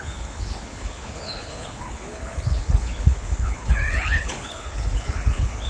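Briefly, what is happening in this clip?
Outdoor ambience of birds chirping and singing.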